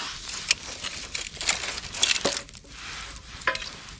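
Wood fire of split logs and small twigs crackling in a fire grill, with scattered sharp pops and snaps over a low steady rush of flame.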